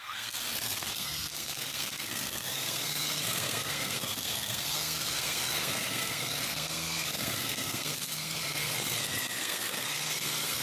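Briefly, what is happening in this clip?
String trimmer (weed eater) running and cutting through grass and weeds: a steady whirring with a high whine that wavers in pitch as it works.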